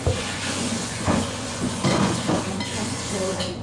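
Food sizzling as it fries in a pan on the stove, a steady hiss that fades near the end, with a few clinks and knocks of cutlery and dishes.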